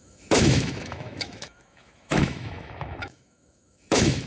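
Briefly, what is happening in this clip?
Firecracker blasts inside a wooden speaker box through its bass port.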